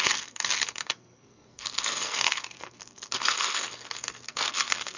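Plastic beads rattling and clattering in a plastic storage box as a hand rummages through them, with a short gap just after a second in.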